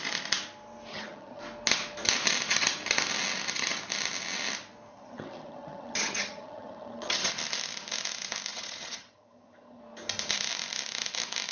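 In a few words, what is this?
angle grinder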